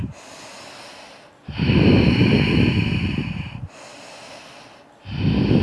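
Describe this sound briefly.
A woman breathing slowly and audibly through the throat, in the ujjayi manner of a yoga practice, while holding a pose.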